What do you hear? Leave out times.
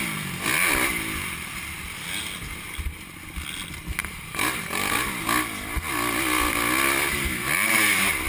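Dirt bike engine, heard from the rider's own machine, revving up and falling back again and again as the rider accelerates, shifts and rolls off through the track's turns and jumps.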